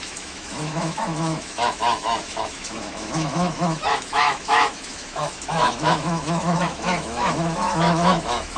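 Domestic geese honking, again and again in runs of short, quick calls.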